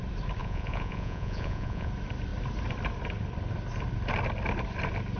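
Riding a motorbike: a steady low rumble of the engine and of wind buffeting the microphone.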